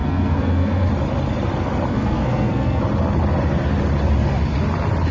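Police motorcycles and escort cars driving past close by, with steady engine and road noise and a strong low rumble throughout.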